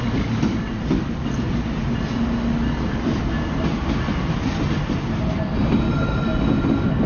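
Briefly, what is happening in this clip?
Norfolk Southern GE AC44C6M diesel locomotive rolling slowly past close by, a steady deep engine rumble with steel wheels running on the rail.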